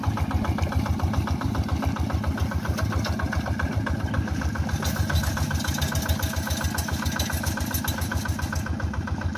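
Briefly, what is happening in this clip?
Engine of a two-wheel walk-behind hand tractor running steadily under load with an even, rapid beat, as it pulls a comb harrow through flooded rice-paddy mud to smooth freshly ploughed soil.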